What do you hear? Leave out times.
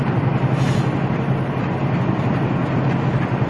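Steady in-cab noise of a Peterbilt semi truck cruising at highway speed: a constant low engine drone over the wash of tyres on wet pavement.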